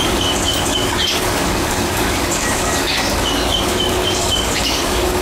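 Small birds singing and chirping. Two runs of short, evenly spaced notes at one pitch, about four a second, come early and again near the end, with a few sharp chirps between them.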